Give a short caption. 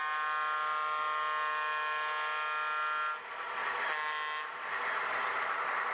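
O-gauge model Alco PA-1 diesel locomotive's onboard sound system sounding its diesel air horn.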